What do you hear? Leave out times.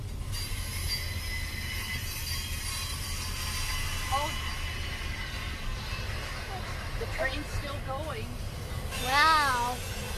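Train wheels squealing on the rails.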